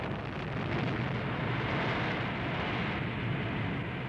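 Sustained rumble of a nuclear test explosion: a dense, steady noise with no separate bangs in it.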